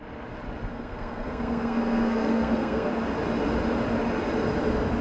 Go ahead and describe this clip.
Sound effects > Vehicles
A Tram passes by
Tram, Passing